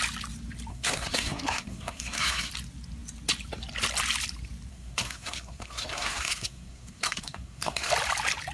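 A hoe chopping into wet mud in a shallow water-filled ditch, a sharp chop every second or two, each followed by splashing and sloshing of muddy water. Water trickles between the strokes.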